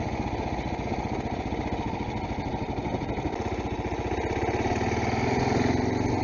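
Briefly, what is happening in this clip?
2022 Kawasaki KLR 650's single-cylinder engine running steadily while the motorcycle is ridden at street speed.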